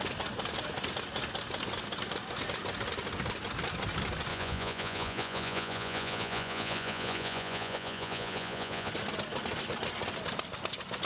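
Vintage single-cylinder stationary engines running, a fast, uneven clatter of knocks from their firing and working parts.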